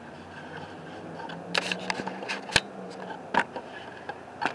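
Handheld camera being handled: irregular clicks, knocks and rubbing from the body and controls, the sharpest knock a little under three seconds in and a flurry of clicks at the very end.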